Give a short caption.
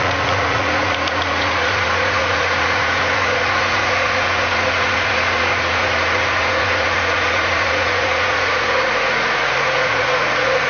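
2009 Suzuki GSX-R 600 inline-four engine idling steadily through its aftermarket exhaust.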